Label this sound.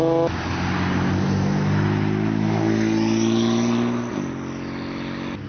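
car engine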